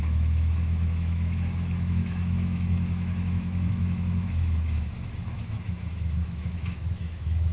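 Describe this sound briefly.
Tractor engine running, its revs stepping up and down.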